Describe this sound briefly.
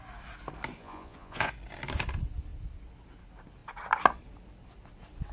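Cardboard packaging being handled: a paper sleeve slid off a small card box and the box lid lifted open, with rubbing and scraping of card and scattered taps and clicks.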